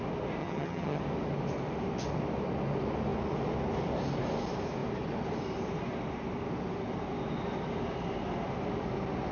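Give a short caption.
Metro train running through a tunnel, heard from inside the carriage: a steady loud rumble and rush of wheels on rails.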